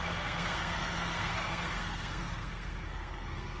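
Bus diesel engine idling steadily, with an even hiss over the low engine hum.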